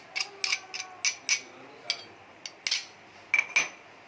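Steel pestle clinking and tapping against a steel mortar holding dry, freshly pounded spice powder: about eight sharp, uneven metallic clinks, the last two ringing briefly near the end.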